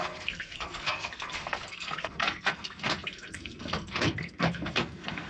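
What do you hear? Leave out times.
Diesel fuel dripping and trickling from the opened fuel filter housing into a drain pan. Scattered clicks, knocks and scrapes come from the housing being worked loose by hand.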